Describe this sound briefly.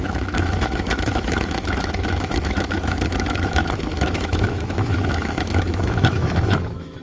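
Lego train's electric motor whirring, with its wheels rumbling along the plastic track, heard close up from on board.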